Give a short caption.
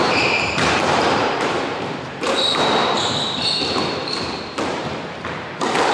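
Squash rally.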